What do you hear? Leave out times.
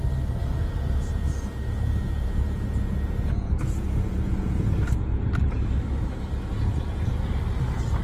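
Mercedes-AMG C43's twin-turbo V6 idling, a steady low rumble heard inside the cabin.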